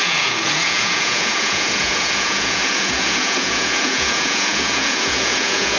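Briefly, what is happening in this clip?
Countertop blender motor running at a steady speed, its blades puréeing basil, parsley, garlic and olive oil into pesto.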